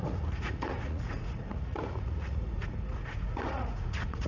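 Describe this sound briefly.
Tennis ball struck by rackets in a rally.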